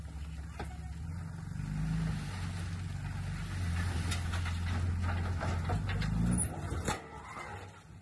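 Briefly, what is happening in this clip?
Heavy diesel engines of a bulldozer and a dump truck running. The first engine is loud and steady, its pitch drops for a moment and climbs back.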